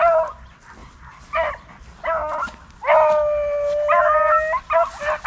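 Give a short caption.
Beagles giving tongue.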